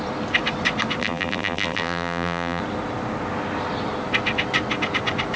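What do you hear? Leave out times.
Eurasian magpie chattering.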